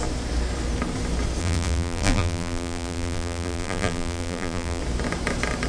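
Pen on paper: scattered light ticks and scratches of writing, faint, over a low steady room hum.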